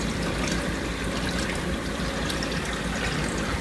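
Steady trickle and splash of water circulating through a 90-gallon reef aquarium, over a low steady hum.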